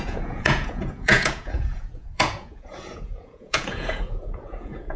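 Sharp clicks and light rattles of crimped spade connectors and wires being handled and pushed onto terminals inside a 3D printer's metal control box. About five separate clicks, the loudest two close together just over a second in.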